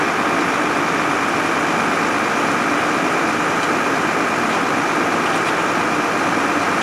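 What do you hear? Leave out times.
Fire engine running steadily while supplying hose lines: a constant engine drone with a steady high whine over it.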